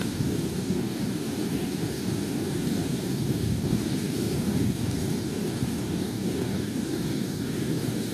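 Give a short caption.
Fast river current rushing through a sluice gate: a steady, unbroken rush of water.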